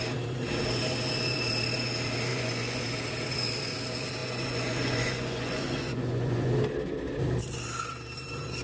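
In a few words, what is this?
bandsaw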